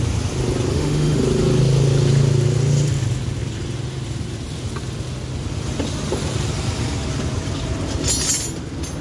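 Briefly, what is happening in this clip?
Road traffic passing: vehicle engines swelling and fading as they go by over a steady low rumble.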